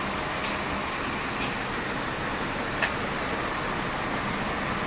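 Citroën C5 (first-generation facelift) 2.0 engine idling steadily, heard from outside the car, with a few faint ticks and one sharper click about three seconds in.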